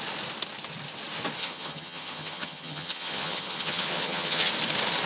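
Hail and heavy rain pelting a vehicle's roof and windshield, heard from inside the vehicle. A dense hiss of rain is dotted with many sharp ticks of stones striking, and it grows louder about halfway through.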